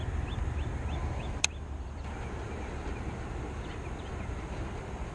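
Outdoor background with a low steady rumble, a small bird chirping in a quick run of short rising notes over the first two seconds, and one sharp click just under two seconds in.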